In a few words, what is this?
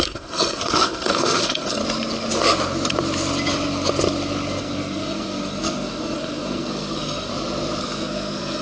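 boat motor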